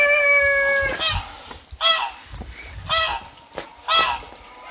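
The end of a rooster's crow, a long held note that stops about a second in, followed by four short goose honks about a second apart.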